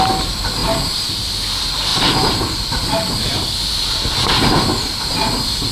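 1868 paddle-steamer steam engine driving a slipway winch: a steady hiss of escaping steam over the running machinery, with a louder surge about every two and a quarter seconds, three times.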